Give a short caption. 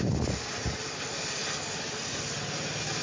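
Gas welding torch flame hissing steadily against an aluminium alloy wheel rim while filler rod is run in to build up a cracked spot.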